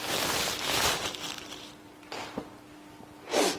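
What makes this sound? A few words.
plastic bag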